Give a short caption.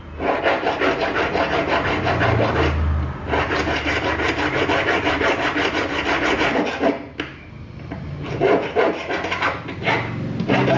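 Jeweller's piercing saw cutting through twisted silver wire against a wooden bench pin: rapid back-and-forth rasping strokes, broken by two short pauses.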